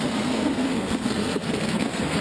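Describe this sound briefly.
Steady wind roar buffeting the microphone of a camera on a Kymco People S 250 scooter riding at speed, with road noise underneath.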